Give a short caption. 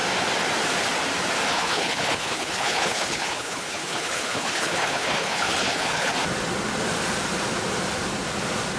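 Hurricane-force wind, gusting around 100 mph, with wind-driven heavy rain: a loud, dense, steady rush.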